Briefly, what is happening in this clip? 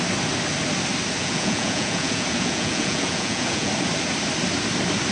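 Mountain stream rushing over rocks: a steady, even rush of water.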